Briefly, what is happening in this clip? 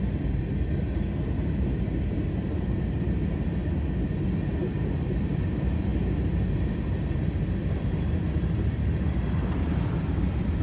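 A freight train's cars rolling steadily through a grade crossing at speed, a continuous heavy rumble of wheels on rail.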